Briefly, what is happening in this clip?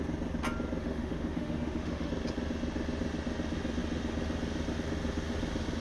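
Komatsu PC55MR-3 mini excavator's four-cylinder diesel engine running steadily while the hydraulics swing the upper structure round, with a few light clanks.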